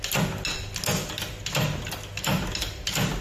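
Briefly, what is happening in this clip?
Hand-pumped hydraulic shop press pressing a scooter's steering stem into the lower fork bracket.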